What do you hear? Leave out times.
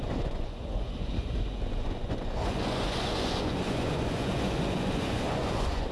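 Wind rushing over the microphone of a riding Yamaha MT-09 motorcycle, with the bike's engine running underneath, steady and loud throughout.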